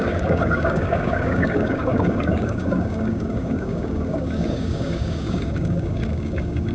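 Underwater ambience as heard by a diver's camera: a steady low rumble of moving water with faint scattered clicks and crackles, and a brief hiss about four and a half seconds in.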